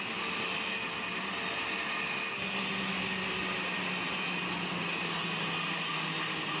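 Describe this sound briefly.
Sawmill log band saw and its carriage machinery running, a loud steady drone with a high whine.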